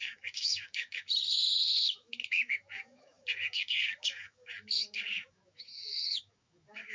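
Caged lark singing: a fast run of varied chirps, buzzy notes and short trills, with a brief break near the end.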